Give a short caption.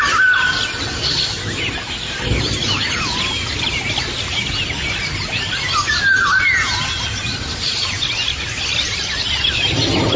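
Outdoor bird ambience.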